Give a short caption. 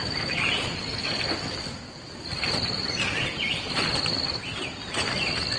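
Insects trilling steadily, with scattered sharp clicks and knocks.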